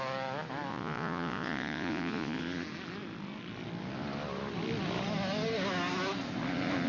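Several motocross bike engines revving on a dirt track, their pitch rising and falling again and again as the riders work the throttle through a turn.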